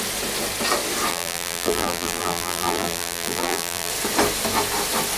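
Curry masala of onions, tomatoes and chillies sizzling in a metal pot on a gas stove while a spoon stirs it, the spoon scraping and knocking against the pot in short, irregular clicks over a steady hiss.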